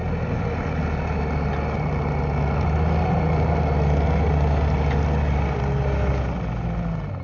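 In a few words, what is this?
track loader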